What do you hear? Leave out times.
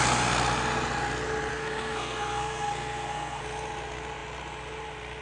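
MTZ-50 tractor's four-cylinder diesel engine running steadily under load while it pulls a mounted plough through the soil.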